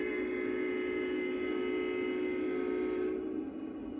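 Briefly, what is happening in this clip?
Lionel Legacy model diesel locomotive's onboard sound system blowing its multi-chime horn.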